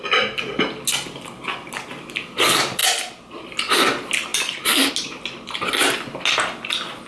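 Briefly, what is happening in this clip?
Eating mussels: a metal spoon and mussel shells clinking against a bowl in short, irregular clicks, mixed with slurping of broth and chewing.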